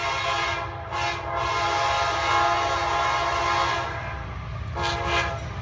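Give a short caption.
A double-stack container train rolls past with a rumble and wheel clatter that fade away.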